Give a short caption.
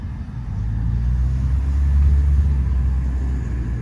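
A motor vehicle passing by.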